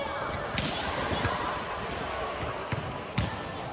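Chatter of many voices with about five sharp, short smacks of balls struck or bounced on the court, irregularly spaced.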